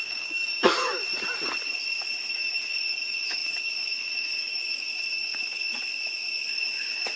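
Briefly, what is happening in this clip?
Steady high-pitched drone of insects in the forest.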